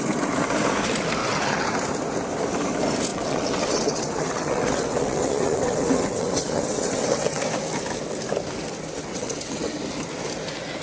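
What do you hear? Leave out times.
Rubber crawler tracks of a Ziesel electric off-road wheelchair running over gravel, a rattling, uneven rumble.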